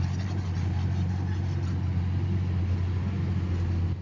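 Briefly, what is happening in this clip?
Heavy diesel engines of earthmoving equipment, an excavator and a loaded six-wheel dump truck, running steadily with a deep, even drone.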